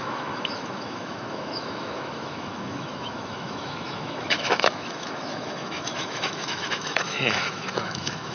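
A dog panting up close near the end, with two sharp knocks about two seconds apart standing out above steady outdoor background noise.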